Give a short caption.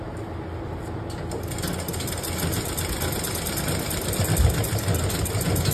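Sewing machine stitching a side seam in salwar fabric: a low motor hum.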